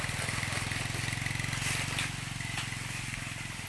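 Small motorcycle engine idling with a fast, steady putter, getting a little quieter over the last second or so.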